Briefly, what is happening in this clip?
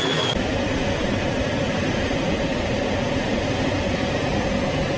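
B-52 jet bomber passing overhead.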